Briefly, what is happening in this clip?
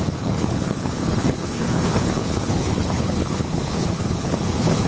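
Gaui 330X-S quadcopter's brushless motors and propellers in flight, heard from the camera on board.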